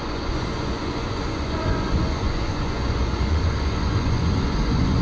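Mumbai suburban EMU local train starting to pull out of a station, heard from its open doorway: a steady rumble and hum, with the traction motors' whine beginning to rise in pitch from about four and a half seconds in as the train accelerates.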